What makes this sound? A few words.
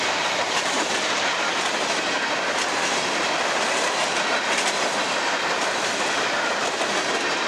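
freight train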